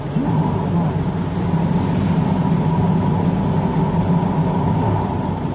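Steady low engine drone of road traffic heard from inside a car, with a faint higher tone above it. It sets in about half a second in and eases off near the end.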